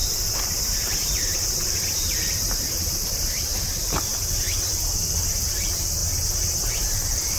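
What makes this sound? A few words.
insects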